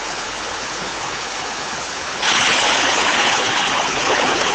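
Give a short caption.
A small waterfall and stream, water rushing over rocks with a steady hiss.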